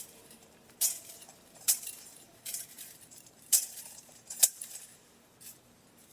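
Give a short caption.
Metal thurible swung to incense the Gospel book, its chains chinking against the censer with each swing.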